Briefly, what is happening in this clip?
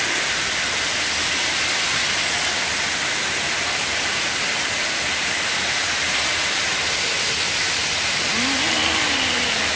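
Heavy monsoon rain pouring steadily onto waterlogged ground, an even, unbroken hiss.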